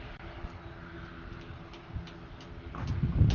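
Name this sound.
engine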